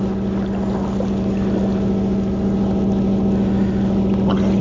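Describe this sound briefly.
An engine running steadily at one constant pitch, a low even hum.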